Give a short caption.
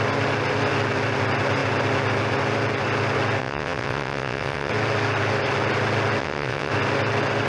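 Yuneec Typhoon G quadcopter's motors and propellers running steadily in flight, a constant multi-tone hum over a hiss.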